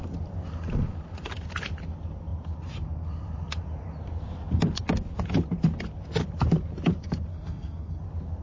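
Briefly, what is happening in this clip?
Boat motor running steadily with a low hum, overlaid by scattered knocks and clicks.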